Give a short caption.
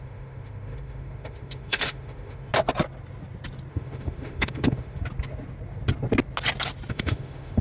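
Scattered clicks, knocks and light clatter from an under-sink organizer being taken apart by hand, its rod pulled off and the frame fitted into the cabinet, over a low steady hum.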